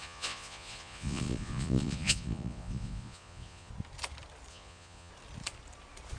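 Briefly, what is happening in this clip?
Hand pruning shears cutting twigs and branches on an apricot tree: a series of sharp snips scattered through.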